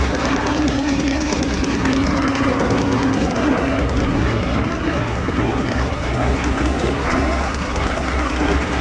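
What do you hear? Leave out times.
Supermarine Spitfire Mk XVI's Packard Merlin V12 engine running at display power in flight.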